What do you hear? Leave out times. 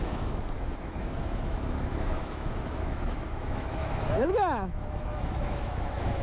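Motorcycle riding at steady speed: a low engine drone under a steady rush of wind over the microphone.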